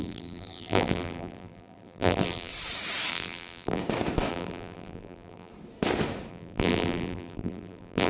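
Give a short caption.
Diwali fireworks going off overhead: about eight sharp bangs of bursting aerial shells, each with an echoing fade.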